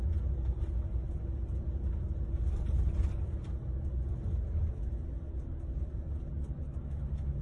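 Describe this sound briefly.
Cabin noise inside a moving Scania double-decker coach on the highway: a steady low rumble from the engine and road, with a droning engine hum that shifts in pitch now and then.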